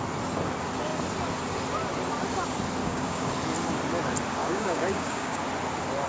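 Steady outdoor din at an even level: distant voices over the constant noise of road traffic below.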